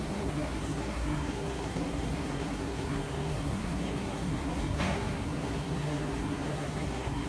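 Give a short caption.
Air conditioning of a C651 MRT train humming steadily while the train stands at a platform. The hum carries several steady tones.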